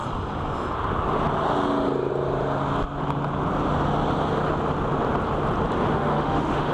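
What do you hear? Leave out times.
Wind rushing over the microphone of a camera on a bicycle descending a hill at high speed.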